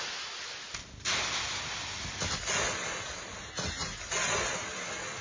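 Dry autumn leaves rustling and crunching in several short surges as a dog jumps and ploughs through a leaf pile.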